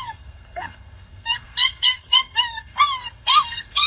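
Goldendoodle puppy whining: short, high-pitched cries that each fall in pitch. A couple come at the start, then after a brief lull they repeat about three times a second.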